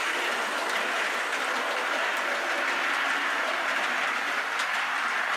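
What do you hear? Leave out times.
Model railway train running along the track, a steady rolling rush with wheels clicking over the rail joints.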